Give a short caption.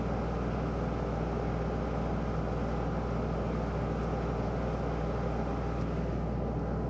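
Kubota KX91-3 mini excavator's three-cylinder diesel engine running steadily at idle.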